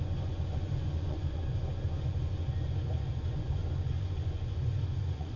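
Outboard motor running steadily at speed while towing a tube, a constant low drone with the rush of churned water from the wake; it eases a little near the end.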